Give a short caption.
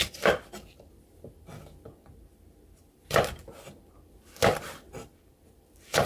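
Kitchen knife slicing red chili peppers on the diagonal against a cutting board.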